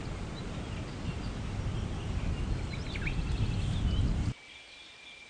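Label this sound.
stream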